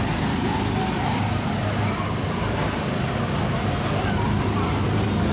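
Small ride cars on the Autopia track running their engines in a steady, continuous drone as they drive along the guide rail, with faint voices over it.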